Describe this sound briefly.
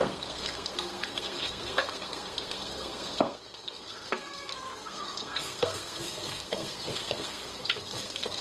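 Egg frying in hot oil in an aluminium wok.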